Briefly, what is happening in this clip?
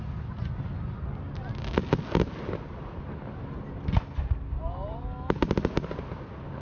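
Aerial firework shells bursting overhead: a long string of sharp bangs at irregular intervals, several often close together.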